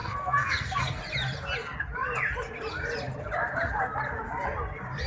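Several birds chirping and twittering in a continuous, fairly faint chatter of short calls, with a few longer downward-sliding calls standing out now and then.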